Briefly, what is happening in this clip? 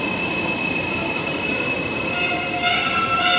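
New York City Subway R160 train approaching and pulling into the station. Its running noise builds steadily.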